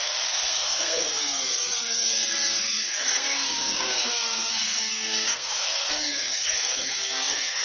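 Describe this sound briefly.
Makita 115mm angle grinder with a 24-grit sanding disc grinding built-up paint off a wooden sash window frame. Its whine wavers up and down in pitch as the disc is worked along the wood.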